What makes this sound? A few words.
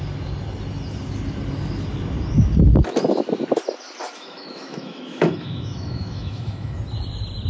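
cordless drill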